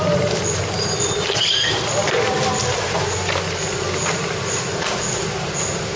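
Insects chirping steadily, with short high-pitched chirps repeating about two to three times a second. A few sharp clicks stand out over it.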